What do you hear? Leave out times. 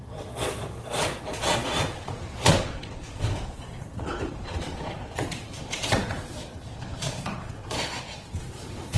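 Sharpened painter's multi-tool scraping and prying along painted wooden window trim, its blade cutting through the paint bond. Irregular scrapes and clicks with a few sharper knocks.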